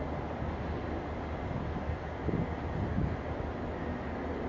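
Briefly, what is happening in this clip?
Steady low rumble of the steel truss swing span of the BNSF Columbia River railroad bridge turning slowly shut on its drive machinery.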